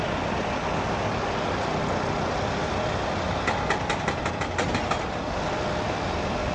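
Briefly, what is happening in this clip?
Airbus A320-214's twin CFM56 turbofan jet engines at takeoff power during the takeoff roll.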